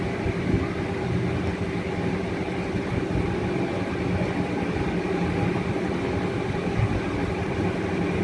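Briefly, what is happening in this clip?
A steady mechanical hum with a few constant tones, like a motor running.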